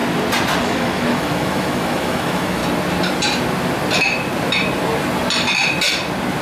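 Steady machine-like background noise of a working restaurant kitchen, with several light metallic clinks, most of them between about three and six seconds in.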